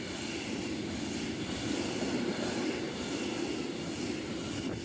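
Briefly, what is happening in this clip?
Intermodal freight train wagons loaded with containers and swap bodies rolling past at speed on a through track. The wheels click rhythmically over the rail joints over a steady loud rumble.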